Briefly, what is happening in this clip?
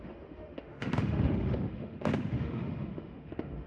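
Aerial fireworks shells bursting one after another in sharp, irregular bangs over a low rumble.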